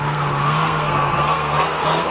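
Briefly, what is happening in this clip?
Snowmobile engine revving as the sled pulls away across the snow.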